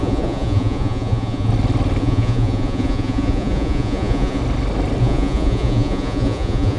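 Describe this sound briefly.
Motorcycle engine running steadily at low speed on a rough gravel track, heard from the rider's helmet.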